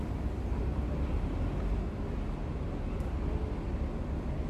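Steady low rumble of wind buffeting the microphone outdoors, churning unevenly with no clear pitch.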